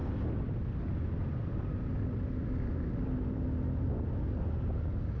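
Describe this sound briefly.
Motorcycle engine running steadily under way, mixed with wind buffeting the bike-mounted microphone.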